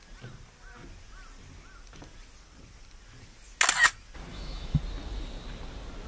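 A loud, short, sharp double click with a hissy high edge, about four seconds in, after a few faint high chirps. A steady low rush of noise follows.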